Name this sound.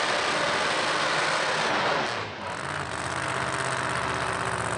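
race car engine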